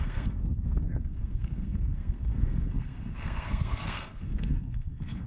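Dog sled running over snow behind a running dog team: a steady low rumble from the moving sled, with a louder rushing hiss of snow swelling for about a second, about three seconds in.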